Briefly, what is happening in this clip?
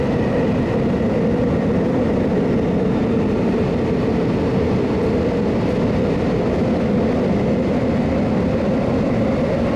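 Running noise inside a Tokyo Metro 18000 series subway car travelling through a tunnel: a steady rumble of wheels on rail under a low, even hum that wavers slightly in pitch.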